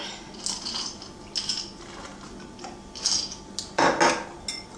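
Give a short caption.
Glass mason jar holding ice clinking and knocking as it is handled and set down on a stone countertop.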